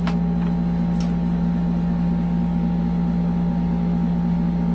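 Steady low hum, like a fan or other room machine, with a few faint clicks as the packaging and a paper leaflet are handled.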